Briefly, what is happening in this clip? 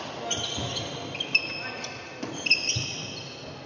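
Doubles badminton rally in a reverberant hall: the shuttlecock is struck sharply by rackets again and again, shoes squeak on the court floor, and players' voices call out at times.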